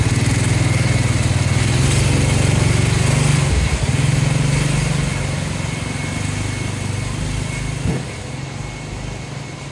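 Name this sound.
motorcycle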